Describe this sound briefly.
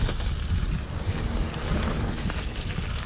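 Wind noise on the microphone and the rattle of a bicycle being ridden, with small knocks throughout.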